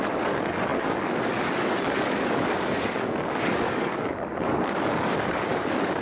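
Wind rushing over the microphone of a moving car, a loud steady roar mixed with road noise.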